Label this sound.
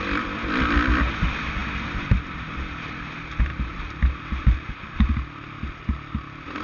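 motocross bike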